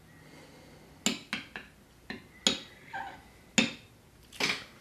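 Small metal tasting spoons clinking against little ceramic espresso cups, several sharp taps spread across a few seconds, with a short slurp of espresso off a spoon near the end.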